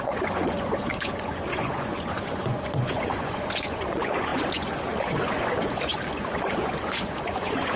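Kayak paddling: irregular paddle splashes and drips, with light rain beginning to fall on the water.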